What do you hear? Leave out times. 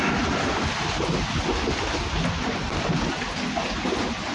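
Steady rain falling and pattering on a wet wooden tabletop.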